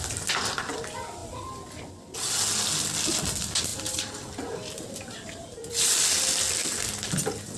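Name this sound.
frying oil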